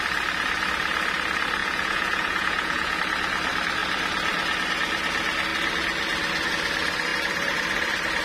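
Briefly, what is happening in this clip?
Homemade band sawmill running, its blade sawing a large trembesi (rain tree) log: a steady machine drone with a high tone over a hiss.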